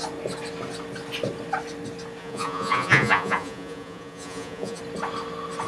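Dry-erase marker writing on a whiteboard: a run of short, faint strokes as a word is written out, busiest about halfway through, over a faint steady hum.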